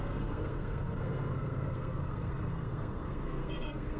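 Lifan KPR 165R motorcycle engine running under way, slowly easing in pitch, with wind rushing over the helmet-mounted microphone. Two short high beeps sound near the end.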